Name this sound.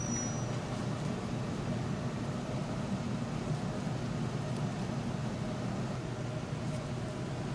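kitchen utensils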